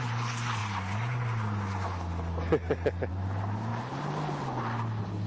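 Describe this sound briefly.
A car's engine revving up and down again and again as its wheels spin and slide through dirt and mud.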